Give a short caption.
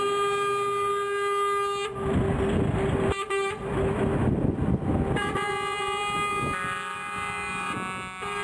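Truck air horns sounding almost without pause on one steady pitch, broken briefly a few times, as a convoy of trucks drives past.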